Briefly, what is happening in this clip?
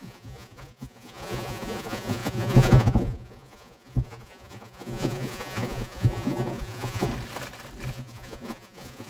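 Hand tools working on a small metal moped engine during disassembly: irregular clicks, knocks and scraping of metal parts.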